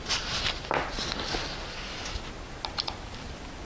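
Small metal clicks and light handling noise as the parts of a hydraulic lifter element are fitted back together by hand. There is a sharp click about a second in, a few quick small clicks near three seconds, and another sharp click near the end.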